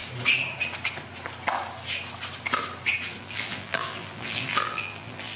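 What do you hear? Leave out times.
Pickleball rally.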